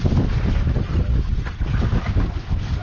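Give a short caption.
Strong wind buffeting the microphone on an open fishing boat at sea: a rough low rumble that rises and falls in gusts, easing briefly a few times.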